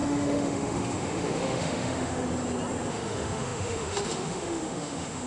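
Inside an Ikarus 256 coach: the RABA rear axle's whine, a single tone that slowly falls in pitch as the bus slows, over diesel engine and road rumble. A single sharp knock about four seconds in.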